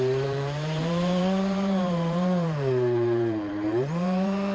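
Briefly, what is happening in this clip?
Electric motor and propeller of an FPV flying wing buzzing in flight, heard on the onboard camera.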